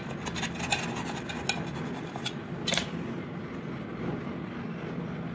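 A metal blade scraping across glazed ceramic wall tile in short, irregular strokes, working at stuck glue residue; the scraping stops about two and a half seconds in. A steady low hum continues underneath.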